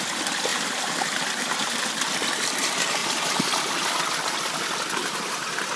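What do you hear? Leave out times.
Spring water gushing out of a gap in a stone wall and splashing onto rocks and into a stone gully.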